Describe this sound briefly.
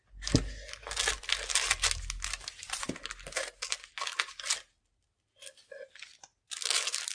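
Clear plastic sticker-pack sleeves and sticker sheets crinkling and rustling as hands sort through them.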